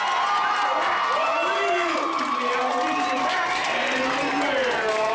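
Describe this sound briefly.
Crowd of spectators shouting and cheering, many voices overlapping.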